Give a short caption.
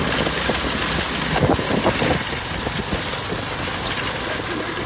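Wind buffeting the microphone while riding a motor scooter along a dirt road, the scooter running underneath.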